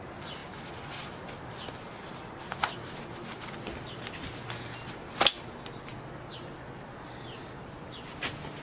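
Scattered sharp clicks of a Fox FX-590 Chiroptera folding karambit knife being handled, closed and clipped into a jeans pocket. The loudest click comes about halfway through. Faint bird chirps sound in the background.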